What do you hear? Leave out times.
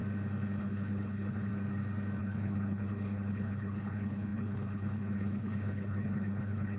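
Electric motor of a chicken cutting machine running steadily, giving a loud, even hum with no cutting strokes.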